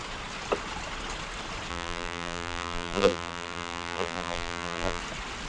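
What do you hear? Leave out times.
DeWalt cordless drill driving screws into wood: the motor winds up with a rising whine.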